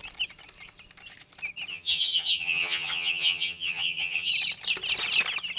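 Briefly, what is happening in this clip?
A flock of baby chicks peeping, many short high chirps overlapping without pause.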